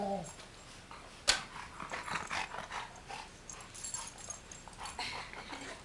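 A short low whine, then a sharp knock and a run of light clicks and clatter from plastic toys being handled on a carpeted floor.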